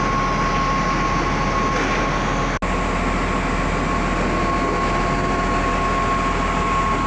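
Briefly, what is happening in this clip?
Incinerator's centrifugal blower and ductwork running: a steady rushing noise with a constant high whine.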